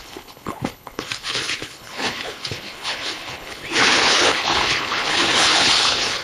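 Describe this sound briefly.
Fabric rustling as gear is unpacked from a backpack: short rustles and a few light knocks.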